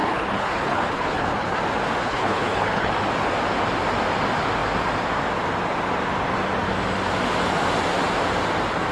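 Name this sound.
ambient noise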